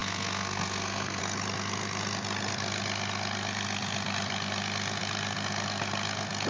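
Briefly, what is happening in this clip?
P-51 Mustang's Packard Merlin V12 engine running at low power with the propeller turning as the fighter taxis and turns.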